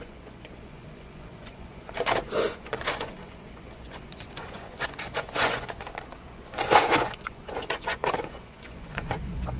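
Rustling and crinkling of a food container as fried potato wedges are picked out of it, in several short irregular bursts.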